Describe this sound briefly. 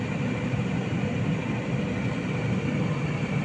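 SANY crawler crane's diesel engine running steadily at an even pace, a dense low rumble with a thin steady whine over it.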